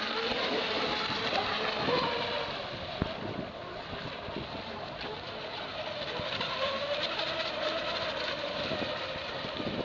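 Twin-motor radio-controlled speedboat running at speed, its motor whine rising right at the start and then rising and falling with the throttle over the hiss of the hull and spray on the water.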